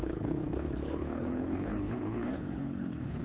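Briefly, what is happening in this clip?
Motocross bike engine heard from the rider's helmet camera, revving up and dropping back again and again as the bike accelerates, shifts and slows around the track.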